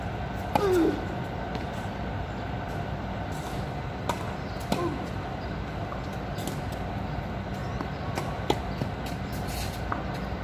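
Tennis balls struck by rackets and bouncing on a hard court during a rally: several sharp pops a few seconds apart, the loudest about half a second in, over a steady background hum.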